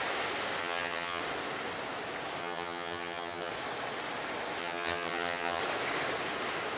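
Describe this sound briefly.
Ocean surf breaking and churning at a river mouth.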